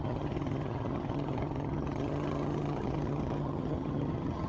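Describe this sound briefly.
Vintage dirt bike's engine running under way along a bumpy dirt track, its pitch rising and falling with the throttle, with scattered knocks from the rough ground and steady rumble from the ride over the on-board microphone.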